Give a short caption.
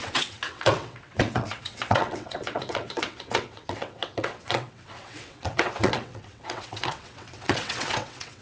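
Irregular knocks, thuds and rubbing from working a hinged wooden foam press used to form a heated Kydex holster sheet: the softened sheet is handled on the foam, and the wooden lid is shut and pressed down.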